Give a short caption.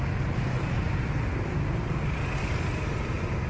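Steady engine and road noise from motorbike street traffic, heard from a scooter being ridden.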